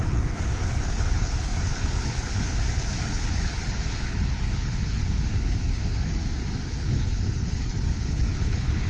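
Wind buffeting a moving camera's microphone at downhill longboarding speed, mixed with the roar of skateboard wheels rolling on asphalt. It is a loud, steady rushing noise with a deep rumble.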